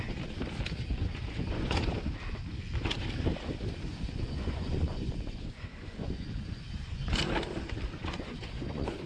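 Mountain bike descending a rough dirt trail at speed: a steady rush of wind buffeting the microphone and tyres on dirt, broken by knocks and rattles of the bike over bumps, the loudest about seven seconds in.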